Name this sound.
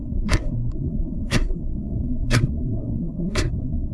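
clock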